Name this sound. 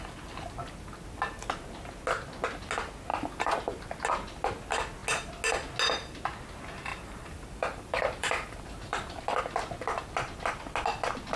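whisk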